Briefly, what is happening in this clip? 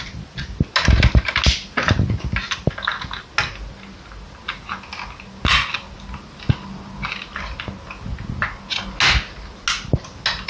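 Irregular small clicks and taps of plastic parts and circuit board being handled as a cassette deck's transport mechanism is lifted and its wires are freed, with a few sharper clicks spread through.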